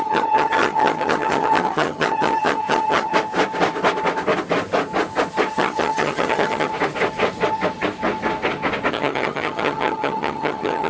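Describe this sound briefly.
Two narrow-gauge 2-6-2T steam tank locomotives working hard uphill, their exhaust beats coming fast and even as they pass.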